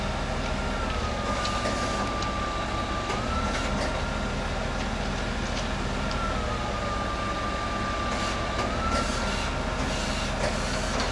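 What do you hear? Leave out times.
Multiple tie tamper working on the track: its engine runs with a steady drone.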